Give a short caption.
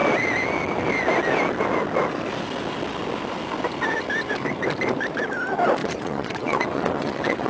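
Wind rushing over the microphone of a sunglasses camera on a mountain biker descending a paved road at speed, with light rattles from the bike.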